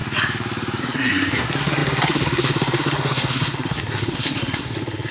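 A small engine running steadily with a fast, even putter, a little louder from about half a second in and easing slightly toward the end.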